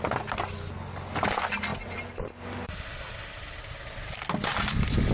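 Car tyre rolling onto aluminium drink cans and crushing them, with several sharp cracks and crunches, over the low hum of the car's engine.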